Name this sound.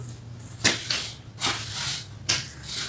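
scraping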